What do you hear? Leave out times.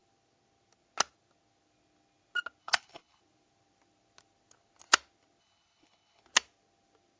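Plastic rocker switches of a battery-powered twin-panel LED light being flipped on and off with a finger.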